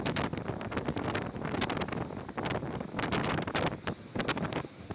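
Gale-force storm wind buffeting the microphone in loud, irregular gusts, over the low rush of heavy storm surf breaking against rocks.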